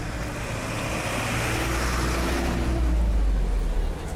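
Road traffic: a steady low engine rumble, with a motor vehicle passing close by. Its engine and tyre noise swell from about a second in and fall away near the end.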